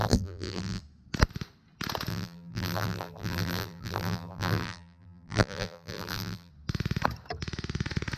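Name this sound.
pellet gun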